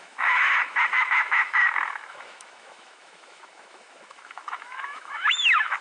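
Wild ducks calling on the water: a quick run of about eight harsh quacks, starting about half a second in, and near the end two rising-and-falling whistled calls.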